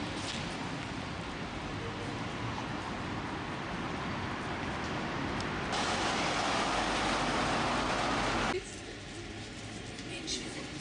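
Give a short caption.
Steady background traffic and car noise with indistinct voices, shifting abruptly in level and character several times.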